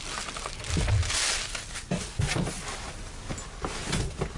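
Soft rustling and crinkling as a short wig is pulled on over a wig cap and adjusted by hand, with a few light clicks and taps and one brief louder rustle about one and a half seconds in.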